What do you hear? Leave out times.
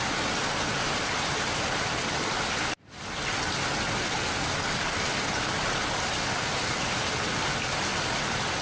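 Steady rain.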